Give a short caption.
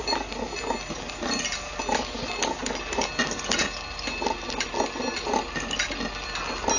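A refuse truck's engine running steadily to drive its hydraulic grab crane, with a continuous low rumble and many irregular short creaks, clanks and clicks as the clamshell grab works.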